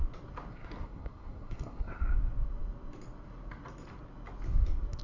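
Scattered computer clicks, mouse buttons and keys pressed at irregular intervals, over a faint low hum.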